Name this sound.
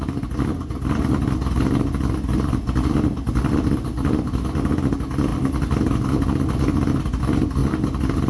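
car engine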